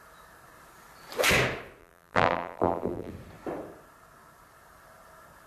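A golf swing with a PXG 0311 seven iron: a swelling whoosh, then a sudden sharp strike about two seconds in, followed by two more fading knocks as the ball hits the simulator screen and drops. The strike is a well-struck shot.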